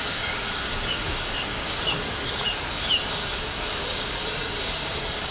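Small birds chirping repeatedly over a steady hiss of steam from locomotive 2999 'Lady of Legend' standing at the platform.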